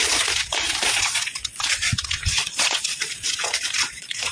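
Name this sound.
plastic wrapper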